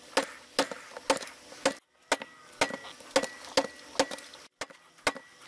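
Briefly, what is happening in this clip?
Hand hole punch struck over and over with a mallet, punching stitching holes through leather.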